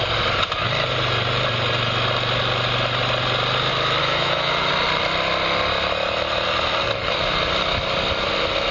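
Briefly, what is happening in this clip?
KTM 990 Adventure's V-twin engine running under way.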